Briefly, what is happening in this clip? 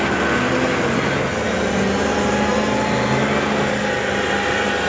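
Lifted diesel pickup revving hard and holding high revs while rolling coal out of its exhaust stacks.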